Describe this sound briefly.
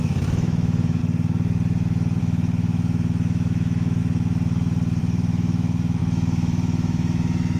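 Small engine of a Feucht OB 100 potato harvester running steadily at a constant speed.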